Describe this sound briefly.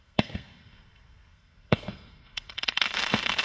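Bandito firework firing.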